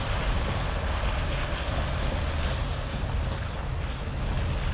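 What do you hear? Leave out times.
Dacia Duster driving.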